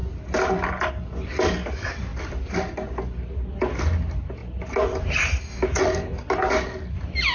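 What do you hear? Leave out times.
Plastic clicks and knocks from a LEGO foosball table being played: the rods spinning and the ball rattling against the players and walls.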